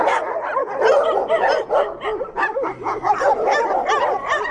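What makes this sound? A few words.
dog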